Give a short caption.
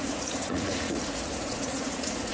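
Eggs frying in hot oil in a nonstick pan, a steady sizzle.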